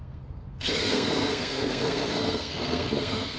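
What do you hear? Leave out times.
Cordless Makita drill with a countersink bit cutting into the fiberglass cabin top, countersinking old holes before they are filled with putty: several short bursts.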